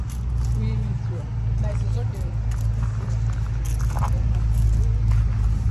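A steady low rumble that grows slowly louder, with faint voices of people nearby.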